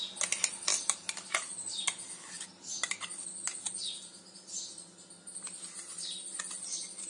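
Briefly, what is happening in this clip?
A spoon clinking and scraping against steel as thick ground poha paste is scraped out of a mixer jar into a steel bowl of rice batter, in irregular strokes with no steady rhythm.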